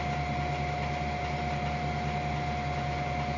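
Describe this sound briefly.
Roskelley 1440 14 x 40 engine lathe running steadily under its 3 HP motor, with its 3-jaw chuck spinning: a steady whine over a low hum.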